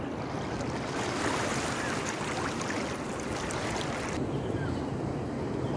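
Shallow seawater washing and lapping over rocks at the shoreline, a steady rushing hiss. The higher part of the hiss drops away about four seconds in.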